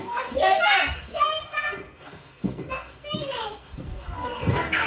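Children's and adults' voices chattering and calling out over one another.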